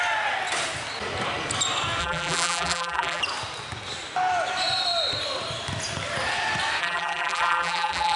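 Live basketball game sound in a gym: a ball bouncing on the hardwood court, with players and spectators calling out and the echo of a large hall.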